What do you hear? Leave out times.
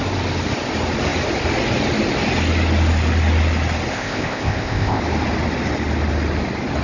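Busy city street traffic: tyres hissing on a wet road and the engines of passing buses and cars.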